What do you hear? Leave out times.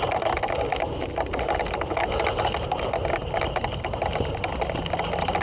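Mountain bike rattling and clattering over a rough, rocky trail, a dense run of small knocks from the frame, chain and tyres on stone.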